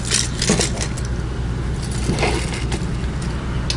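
Metal earrings clinking and jingling on the wooden racks of a jewelry box as the racks are handled, with a few short sharp clicks, several in the first second and more later on.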